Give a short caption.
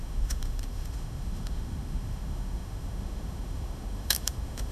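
Young Florida scrub-jays pecking at a peanut held in the fingers and hopping on hand and shoe, heard as scattered sharp clicks and taps.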